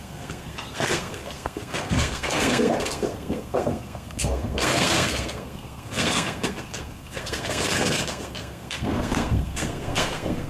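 Ragdoll kittens scuffling on a fabric sofa: irregular scratching and rustling of paws and claws on the upholstery as they wrestle and chase, loudest about four and a half seconds in.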